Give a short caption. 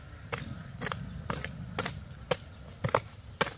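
Short-handled hoes chopping into the soil between young corn plants while weeding.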